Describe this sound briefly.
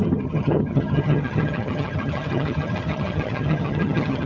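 A small fishing boat's engine idling steadily.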